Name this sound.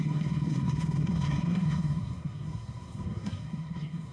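engine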